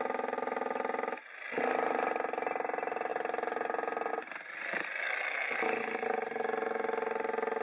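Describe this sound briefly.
Arksen 1500W electric demolition hammer breaking up a concrete slab, its bit hammering into the concrete.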